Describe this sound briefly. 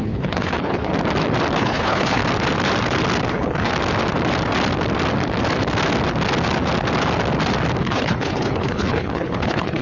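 Steady wind rushing over the microphone of a phone filmed from a vehicle moving at highway speed, with road and engine noise mixed in underneath.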